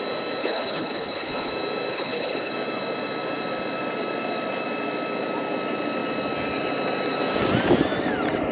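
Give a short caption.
RC tipper trailer's hydraulic pump whining steadily with several fixed tones as the tipping body is raised.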